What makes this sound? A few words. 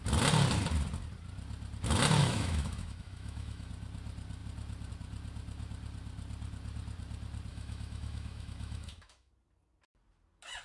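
motorcycle exhaust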